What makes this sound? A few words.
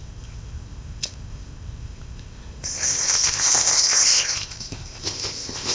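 foil wrapper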